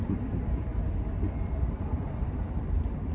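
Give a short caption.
Steady low rumble of road traffic, with a few short clicks scattered through it.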